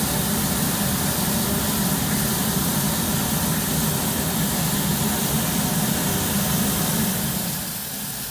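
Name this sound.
steam locomotive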